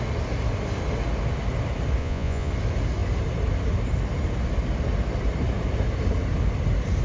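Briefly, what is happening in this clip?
XPT diesel passenger train passing: a steady low rumble from the power car and carriages running on the rails.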